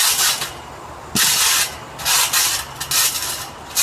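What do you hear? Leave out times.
Trampoline being bounced on.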